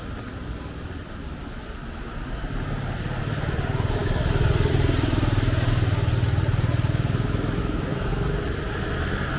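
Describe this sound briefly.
Town street traffic: cars and motorcycles running past.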